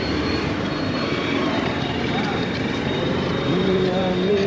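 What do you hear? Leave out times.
Street traffic heard from a moving rickshaw.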